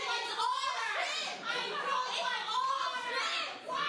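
A woman's high-pitched voice, talking or exclaiming continuously without clear words.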